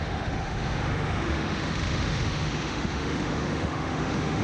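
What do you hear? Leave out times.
Go-kart engine running hard, its pitch rising and falling again and again with the throttle through the corners, over a constant rushing noise.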